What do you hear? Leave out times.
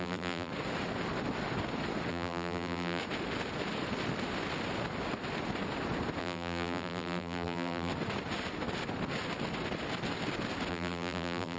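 Wind buffeting the microphone of a moving Ducati Multistrada, with the bike's V-twin engine running underneath.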